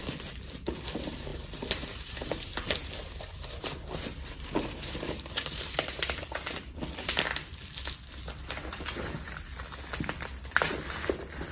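Plastic bubble wrap being handled and peeled off a tape-sealed package by hand: a continuous run of crinkling with many small, sharp crackles.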